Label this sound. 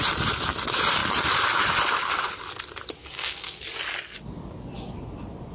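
rustling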